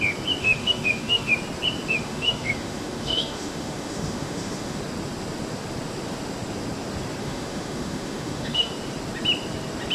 Birds in the hedges. - Penketh
Birds twittering in the hedges and trees that line the farmers path.